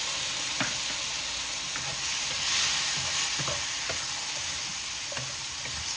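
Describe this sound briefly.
Shrimp sizzling hard in freshly added sauce in a nonstick wok as they are stir-fried, the spatula scraping and tapping against the pan now and then.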